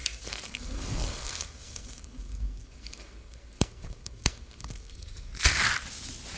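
Dry, crispy shavings of recycled soap crunching and rustling as hands squeeze and crumble them. Two sharp clicks come about three and a half seconds in, half a second apart, and a loud burst of crunching comes near the end.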